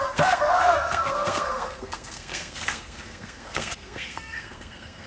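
A drawn-out animal call, about a second and a half long, near the start, with light clicks and rustling from breadcrumbs being pressed around vegetable fritters by gloved hands.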